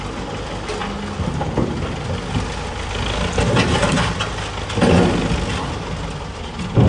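JCB 3CX backhoe loader's diesel engine running steadily as the machine works its front bucket into a pile of rocks, with three louder bursts about three and a half, five and seven seconds in.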